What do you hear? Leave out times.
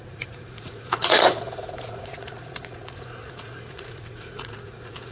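Small metallic clicks and clinks of fly-tying tools being handled at a brass vise.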